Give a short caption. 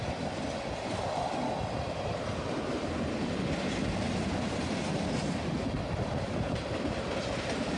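Freight train of tank cars rolling past: a steady rumble and rattle of steel wheels on the rails, with frequent sharp clacks throughout.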